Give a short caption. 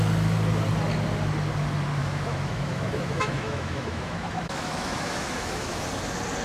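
Ferrari 812 Superfast's V12 accelerating hard.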